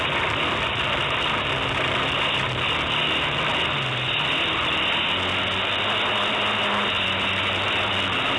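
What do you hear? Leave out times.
Autocross race car's engine heard from inside the cockpit, its pitch rising and falling again and again with throttle and gear changes, over a steady rushing noise.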